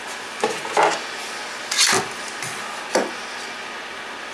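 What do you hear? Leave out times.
Cordless drill driving a screw into a wooden spar.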